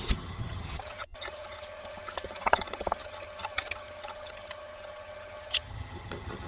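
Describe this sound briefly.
Scattered small clicks, taps and rubbing of hands and tools working on a maple guitar neck in a vise while masking tape is laid across the fretboard.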